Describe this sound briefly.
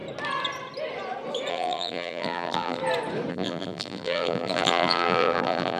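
A basketball bouncing on a hardwood gym floor, in repeated sharp thuds, mixed with indistinct shouting voices in a large, echoing gymnasium.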